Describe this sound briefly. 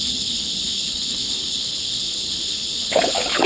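A fish splashing at the water's surface as it strikes a lure.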